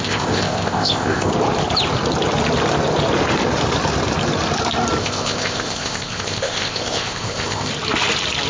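Water trickling and dribbling off a mesh fishing net as it is hauled up out of shallow floodwater, with a somewhat louder splash near the end.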